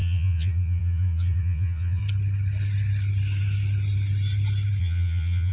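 Tractor-driven groundnut thresher running: a steady low engine drone that does not change, with a few faint clicks in the first two seconds.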